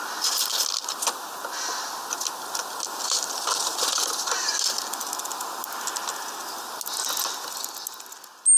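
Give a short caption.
Great tits and a European greenfinch at a seed tray.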